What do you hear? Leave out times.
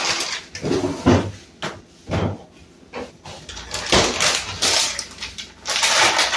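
Kitchen handling noises: a string of irregular knocks and bumps.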